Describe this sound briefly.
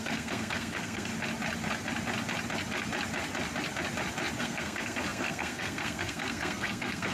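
Combine harvester running under load while its unloading auger pours winter barley into a trailer: a steady, dense machine noise with a fast even pulsing, ending abruptly.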